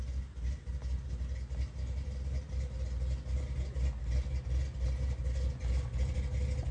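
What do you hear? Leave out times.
1980 Chevrolet C10 pickup's engine running at idle, a deep rapid exhaust pulse that grows steadily louder as the tailpipe end is neared.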